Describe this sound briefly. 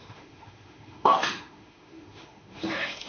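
Tamarind water poured into a pan of sautéed bitter gourd, onion and tomato.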